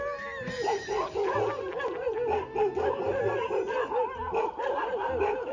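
A dog giving alarm barks at a toy tiger: one longer drawn-out call, then a fast run of high, yelping barks, several a second.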